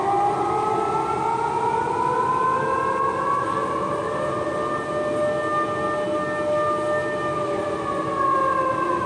Sound effects > Other mechanisms, engines, machines
Raw recording of a civil defense siren. Recorded on a phone in Belgorod on 06/26/2025.
air-raid, alarm, alert, civil, defence, defense, siren, warning